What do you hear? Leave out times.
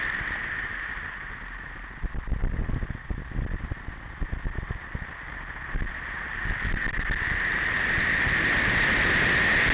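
Vehicle driving along a road, heard as loud, steady wind and running noise on a mounted camera's microphone.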